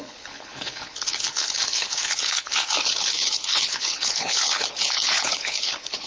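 Crinkling and crackling of a trading-card pack wrapper being handled and opened, starting about half a second in, with a few sharper crackles midway.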